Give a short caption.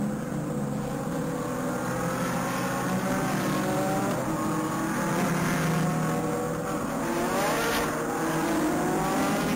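Engines of several Ferrari race cars running at low speed close by, a steady deep drone.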